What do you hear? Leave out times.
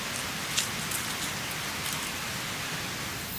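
Outdoor field ambience: a steady hiss like rain or wind in foliage, with a few faint rustles and clicks.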